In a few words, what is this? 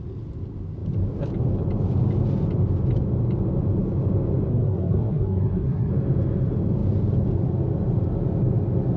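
road noise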